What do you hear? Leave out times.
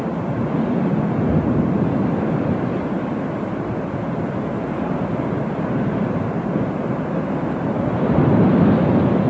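Ocean surf breaking on the beach.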